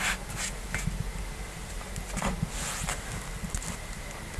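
Wood fire in a clay chulha crackling faintly, with scattered small clicks and two sharp pops about two and a half and three seconds in.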